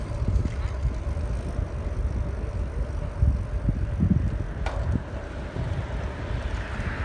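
Wind buffeting a phone microphone on a moving bicycle, in irregular low rumbles, over a faint steady hum. A single sharp click about five seconds in.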